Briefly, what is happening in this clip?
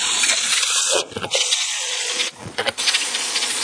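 Aerosol cleaner sprayed through its straw onto steel oil-pump gears in a plastic cup, hissing in long bursts with a few short breaks.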